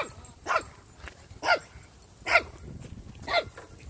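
A dog barking again and again, five short barks each dropping in pitch, roughly a second apart.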